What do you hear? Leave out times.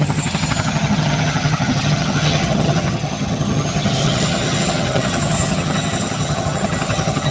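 Helicopter flying by.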